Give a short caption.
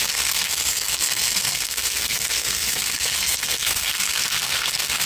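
Raw chicken pieces frying in hot olive oil in an electric skillet.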